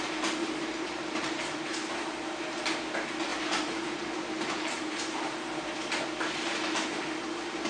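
HP LaserJet Pro M402d laser printer running a two-sided print job: a steady mechanical hum with sharp, irregular clicks and clacks about every half second to second as paper is fed through.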